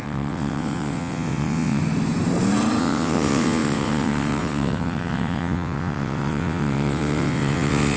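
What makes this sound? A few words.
car engine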